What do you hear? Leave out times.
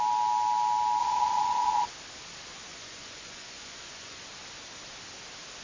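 Emergency Alert System two-tone attention signal.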